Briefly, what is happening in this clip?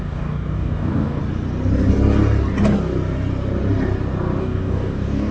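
Can-Am Outlander 850 ATV's V-twin engine running on a trail, its pitch rising and falling with the throttle.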